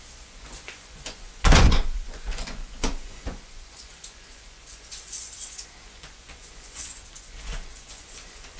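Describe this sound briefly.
Keys jangling and the lock of a front door being worked.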